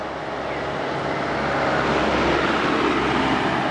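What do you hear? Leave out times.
A motor vehicle passing by on the road.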